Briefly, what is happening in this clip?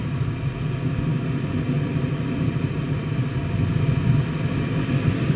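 Steady rush of airflow around the canopy of a Twin Astir glider in flight, heard from inside the cockpit as an even, mostly low rumble.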